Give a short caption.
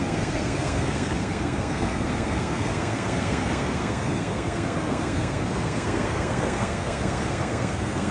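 Glacier-fed mountain river rushing through a narrow marble gorge as white-water rapids, a steady, full roar of water with no breaks.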